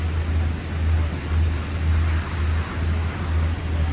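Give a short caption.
Gusty wind buffeting the microphone on a cruise boat, over a steady rush of boat and water noise.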